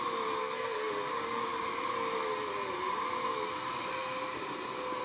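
Bissell PowerForce Compact upright vacuum cleaner running on a rug, a steady motor whine with a thin high tone over a rush of air, its pitch dipping briefly a few times, a strain the owner suspects is a clog. Near the end the motor begins to wind down, its pitch falling.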